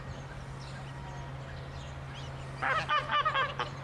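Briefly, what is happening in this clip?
Domestic geese honking.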